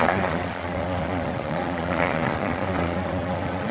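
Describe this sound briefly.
Komatsu PC200 hydraulic excavator digging: its diesel engine runs steadily under a string of irregular metallic clanks as the bucket scoops soil and the boom lifts.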